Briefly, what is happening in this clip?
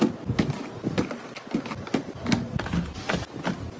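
Light taps, clicks and scrapes of cardboard Pocky boxes being set and slid into a metal wire basket.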